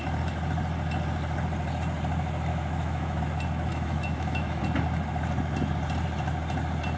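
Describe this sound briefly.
Combine harvester's engine running steadily while its unloading auger delivers threshed rice grain into a lorry.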